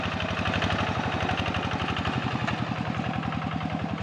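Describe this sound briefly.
Kubota RD85 single-cylinder diesel engine on a Yanmar hand tractor running steadily under load while ploughing, with a fast, even pulse of firing strokes.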